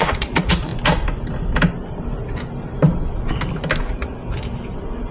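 Irregular metallic clicks and knocks of an oil filter wrench working the oil filter loose on an outboard motor, thickest in the first couple of seconds and again a few seconds in.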